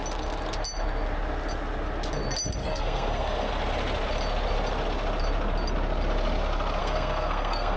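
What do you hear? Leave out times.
Diesel engine of a heavy rotator tow truck running steadily with a constant low hum, and a few light clicks over it.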